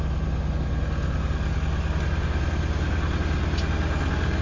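Petrol electricity generator's engine running steadily at an even speed, a constant low pulsing hum.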